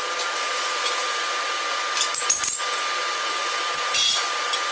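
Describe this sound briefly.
Oxy-fuel gas welding torch hissing steadily as it welds steel.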